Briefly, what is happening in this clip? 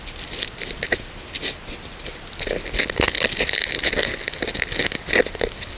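Close rustling and crackling handling noise as the camera rubs and shifts against clothing.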